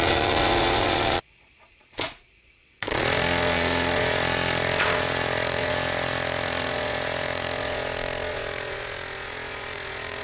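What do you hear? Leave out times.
3D-printed compressed-air piston engine running fast on compressor air, a steady pitched machine sound with air hissing from a leaking connector.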